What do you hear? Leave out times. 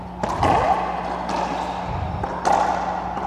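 Racquetball rally: about five sharp pops of racquet on ball and ball off the walls, each echoing around the enclosed court.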